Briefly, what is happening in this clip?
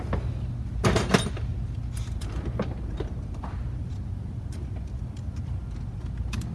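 Small clicks and handling noises from hand tools and parts being worked on a rubber bench mat.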